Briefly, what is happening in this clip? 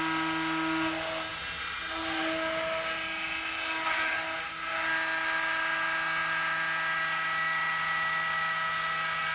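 Electric motor of a window-profile copy router running with a steady high whine as it machines a white window-frame profile.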